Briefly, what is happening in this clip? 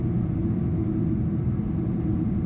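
Inside the cabin of a Boeing 777-300ER climbing out after takeoff: its GE90-115B engines at climb thrust and the airflow make a loud, steady low rumble.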